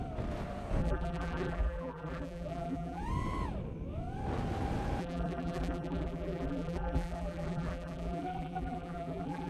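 Racing quadcopter's four Racerstar BR2306S 2700 kV brushless motors spinning DAL 5045 three-blade props, heard from on board. Their whine rises and falls with the throttle: it climbs sharply just before three and a half seconds in, drops as the throttle is chopped, then climbs again near the end. A rumble of wind and prop wash runs underneath.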